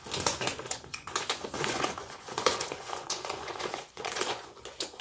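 A plastic snack bag of popcorn crinkling and rustling as it is handled, in irregular crackles with short pauses.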